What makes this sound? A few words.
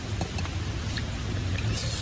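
digging tool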